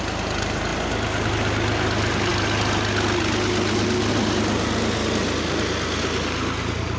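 Farm tractor's diesel engine running close by, a steady low drone that grows louder through the middle and then eases, cutting off abruptly near the end.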